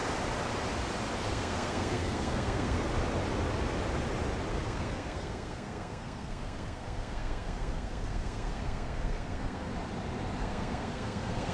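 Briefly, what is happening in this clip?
Surf breaking on a sea beach with wind buffeting the microphone.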